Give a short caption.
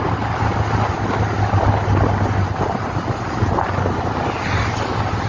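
Motorcycle engine running steadily while riding along a road, its low hum under wind and tyre noise.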